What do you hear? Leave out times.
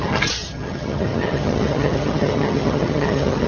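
MLW RS-3 diesel locomotive's ALCO 244 V12 engine running steadily under way, with wheel and rail noise, heard from inside the cab.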